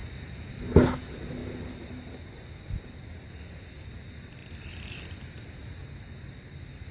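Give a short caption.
Steady high-pitched chorus of insects.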